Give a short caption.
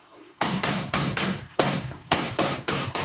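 An aluminium frame section being knocked into place by hand.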